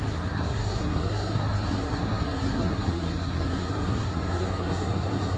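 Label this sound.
truck engine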